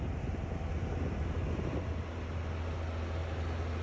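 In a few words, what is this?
motor grader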